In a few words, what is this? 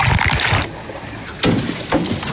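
crab pot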